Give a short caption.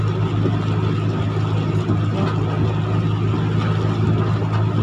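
Steady low drone of a Hino 300 truck's diesel engine heard inside the cab while cruising, over an even hiss of rain and tyres on the wet road.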